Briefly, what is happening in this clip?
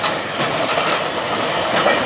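Manx Electric Railway electric tram and open crossbench trailer rolling slowly past, wheels clicking and knocking irregularly over rail joints and points. It grows louder as the cars draw near.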